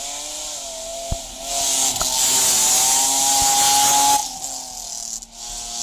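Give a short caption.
Rally cars passing at speed, engines revving hard, the pitch rising and falling through the gears.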